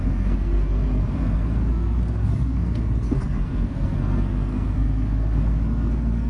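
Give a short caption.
A Ford van's diesel engine running under way with tyre and road noise, heard from inside the cab. It is a steady low drone.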